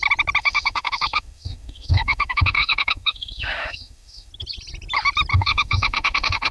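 Barn owls in the nest box giving rapid, rattling chitter calls in three runs, with a short hiss between the second and third. A few dull thumps come from the birds moving about on the nest floor.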